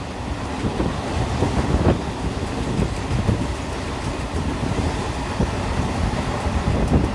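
Passenger train running at speed, heard from on board: a steady rumble of wheels on the rails with irregular knocks and rattles.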